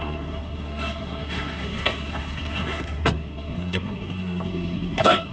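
Suzuki Carry pickup engine running as it drives along, heard from inside the cab, its note shifting about three and a half seconds in. Sharp knocks and rattles come from the cab twice, the louder one near the end.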